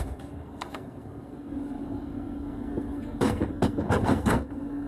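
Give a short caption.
Plastic food-storage containers and their lids knocking and clattering as leftovers are handled and set onto refrigerator shelves, with a refrigerator door opened.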